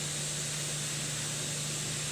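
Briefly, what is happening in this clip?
Steady rushing of a ventilation fan with a low, even hum.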